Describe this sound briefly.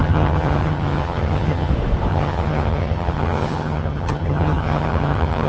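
Wind buffeting a GoPro Hero 10's microphone as a fat bike is ridden along a groomed snow trail, a steady rushing mixed with rolling tyre and drivetrain noise. A few sharp clicks come through now and then.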